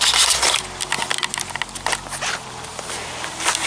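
Handling noise from a handheld camera being swung round: rustling and crackling, thickest in the first second, then scattered clicks.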